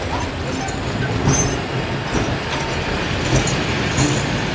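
Heritage railway passenger carriages rolling past close by: a steady rumble of steel wheels on the track, with sharp clacks of the wheels over the rail at uneven intervals, about once a second.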